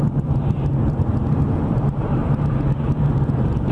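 Car engine and tyre noise from inside a moving car: a steady low hum over an even road rumble. A brief higher-pitched sound comes near the end.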